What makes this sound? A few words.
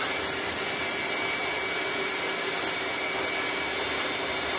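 pressure washer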